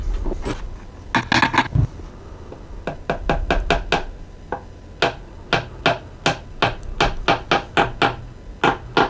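A hammer tapping on wood: a quick, loud cluster of four blows, then a long run of about twenty lighter, fairly even taps, roughly three a second.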